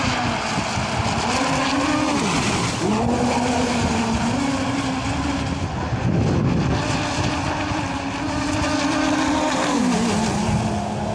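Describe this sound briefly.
Twin brushless outrunner electric motors of an RC catamaran speedboat whining at speed, the pitch rising and falling with the throttle, over the hiss of water spray off the hull.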